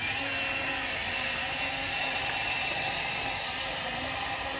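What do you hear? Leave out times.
Huina RC excavator's electric motors and gearboxes whining as it drives on its tracks and works its arm.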